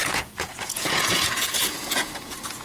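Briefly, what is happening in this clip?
Plastic DVD case being handled and opened: an irregular run of clicks, taps and scratchy rustling as the case and its paper insert are handled.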